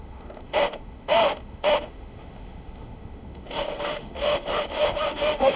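Rasping, scraping strokes close to the microphone: three short scrapes about a second in, then a quick run of about four strokes a second from the middle on.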